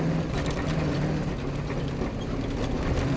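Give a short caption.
Off-road rally car's engine running under load, its revs rising and falling as it drives over rough grass, with scattered knocks and rattles from the bodywork over bumps and steady wind and road noise.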